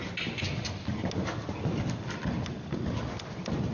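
Horse cantering on soft sand arena footing: a steady rhythm of muffled hoofbeats with many sharp clicks among them.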